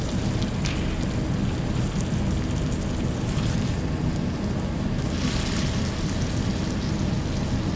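Steady noise of a food-stall kitchen: a low, even rumble from the cooking setup, with faint sizzling on the griddle and a few light clinks of utensils.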